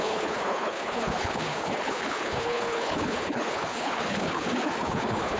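Fast river water rushing and splashing along an inflatable raft, with wind buffeting the microphone.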